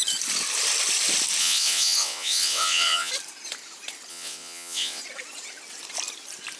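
Shallow muddy water splashing and trickling as hands stir it and pull at a brush pile, with dry twigs rustling. It is loudest and most continuous in the first two seconds, then dies down to scattered small splashes and clicks.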